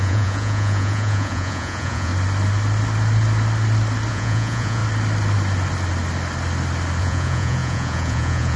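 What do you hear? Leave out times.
Spring creek water spilling over a stick-and-mud dam with a steady rushing hiss.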